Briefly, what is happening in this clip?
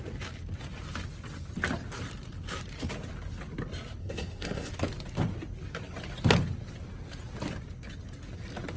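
Crinkling and rustling of plastic packaging, paper and cardboard as gloved hands pick through discarded packaged goods inside a dumpster, in short irregular bursts.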